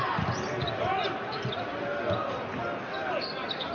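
A basketball being dribbled on a hardwood court, with short squeaks of sneakers on the floor.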